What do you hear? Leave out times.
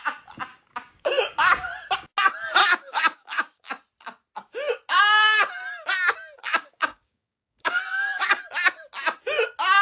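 A man laughing loudly and hard in fast repeated bursts, broken by drawn-out wails that rise and fall in pitch.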